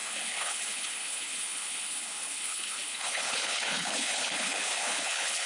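Distant water splashing as a dog thrashes at the surface of a pond, grabbing a big fish. It starts about three seconds in, after faint quiet.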